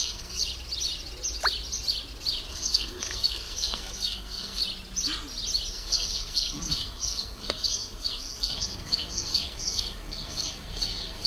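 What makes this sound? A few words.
bird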